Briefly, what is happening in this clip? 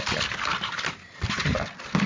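Cardboard box packaging and a paper insert being handled: rustling and scraping with a few sharp knocks.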